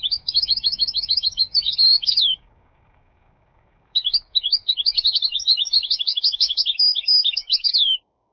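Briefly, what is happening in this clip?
European goldfinch singing.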